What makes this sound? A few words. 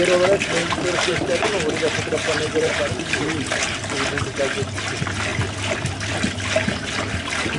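water pump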